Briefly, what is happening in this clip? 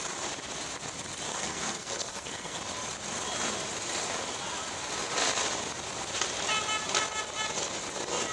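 A mass of Harley-Davidson and Honda motorcycles riding slowly by in procession: the dense, steady noise of many engines running together.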